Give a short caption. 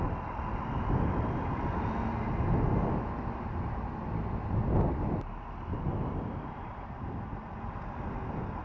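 Vehicle engine running with road noise as the rig moving the RV drives slowly.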